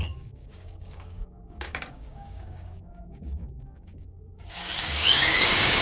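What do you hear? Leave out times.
A quick series of hammer blows on a chisel set into a hole in a concrete wall.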